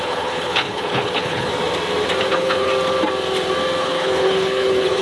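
Cat 236B skid steer's diesel engine running steadily under load with a droning whine, with a few knocks and scrapes as the steel bucket digs into the dirt.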